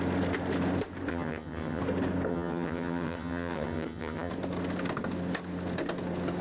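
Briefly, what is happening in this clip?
Leach rear-loader garbage truck running steadily with a low hum while its packer crushes a bicycle and plastic toys in the hopper, giving many sharp, irregular cracks and clicks of breaking plastic and debris.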